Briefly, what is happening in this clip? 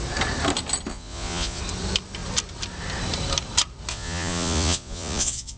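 Metal hand wrench clinking and clicking against a 10 mm bolt and the engine's metal parts as the bolt is worked loose.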